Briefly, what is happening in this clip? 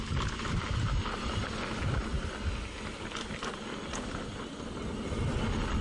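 Wind buffeting the microphone, with tyre noise and scattered clicks and rattles from a mountain bike riding a dirt downhill trail.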